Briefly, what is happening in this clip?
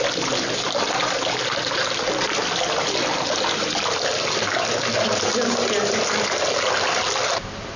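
Water pouring and splashing steadily from a fountain, with voices and a laugh in the background.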